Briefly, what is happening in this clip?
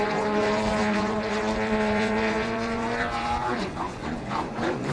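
Pilot-RC Laser 103-inch aerobatic model plane's GP 123 petrol engine with MTW tuned pipes, running at a steady high pitch.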